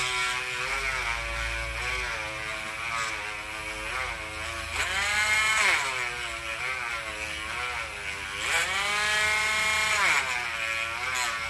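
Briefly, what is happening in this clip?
Handheld cordless rotary tool running with a sanding bit against a silver coin ring.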